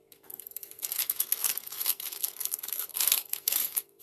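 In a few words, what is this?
plastic film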